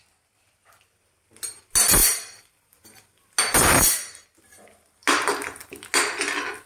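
Metal cooking utensils clanking against a kadhai: four separate knocks, the loudest two about two and four seconds in, as the hot oil with garlic is stirred.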